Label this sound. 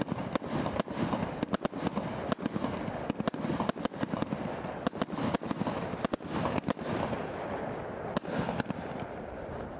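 firework cake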